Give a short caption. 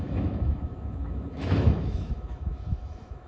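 Doors of a Seibu 9000-series commuter train closing before departure.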